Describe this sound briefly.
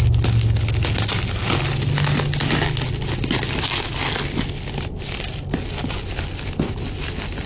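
Clear plastic wrapping and bubble wrap crinkling and tearing as it is cut with scissors and pulled open by hand.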